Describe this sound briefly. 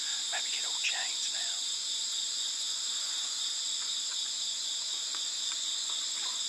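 Steady chorus of crickets and other insects, several high trilling pitches layered together.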